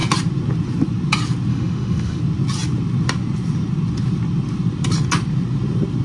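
Air fryer running with a steady low hum, with several light clicks and taps over it.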